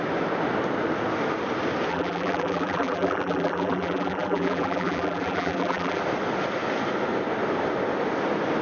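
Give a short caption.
Loud, steady noise of a steel roller coaster running on its track in a large indoor amusement park hall, with no clear rhythm.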